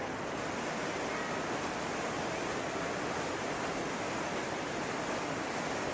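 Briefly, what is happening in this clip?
Steady rushing of a large waterfall and the white-water rapids below it, Maria Cristina Falls.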